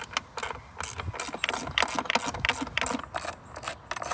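Ratcheting 10 mm socket wrench clicking in quick runs of sharp ticks as the nut on the battery hold-down bracket is backed off.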